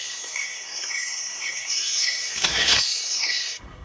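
Night insect chorus: crickets chirping about twice a second over a steady high buzz, with a brief rushing noise about two and a half seconds in. It all cuts off abruptly near the end.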